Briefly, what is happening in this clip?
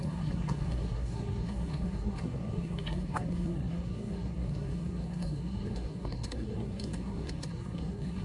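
Baby macaque drinking from a small plastic drink bottle, with faint scattered sucking and mouth clicks over a steady low background hum.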